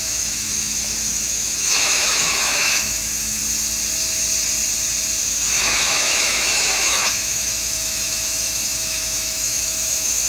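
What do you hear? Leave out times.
Hot-water extraction machine running steadily through its hose and handheld upholstery tool, which is drawn in strokes over sofa fabric.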